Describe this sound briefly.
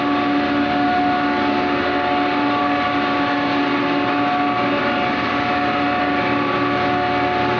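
Red chilli powder grinding plant running: electric motors, blower and grinder making a loud, steady drone with several steady whining tones.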